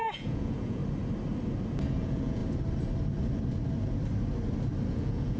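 Car driving along a road, heard from inside the cabin: a steady low rumble of engine and tyre noise.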